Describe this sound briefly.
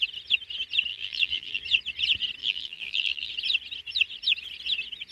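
A brood of dozens of baby chicks peeping together: a dense, unbroken chorus of short, high chirps overlapping one another.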